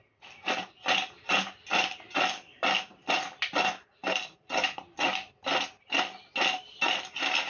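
Raw crab pieces being mixed with turmeric and salt in a stainless steel bowl: the shells clatter against the metal in a steady rhythm of about two to three strokes a second.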